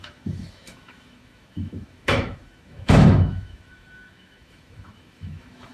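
An interior door, the door to a toilet room, being opened. A few light clicks come first, then two short rushing thuds under a second apart about two seconds in, the second the louder.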